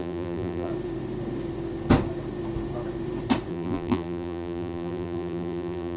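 Three sharp knocks over a steady hum: the loudest about one and a half seconds in, then two more close together a little over a second later.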